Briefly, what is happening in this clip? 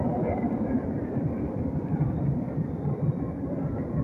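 Military fighter jet engines heard as a steady, low, rumbling noise that stays even throughout.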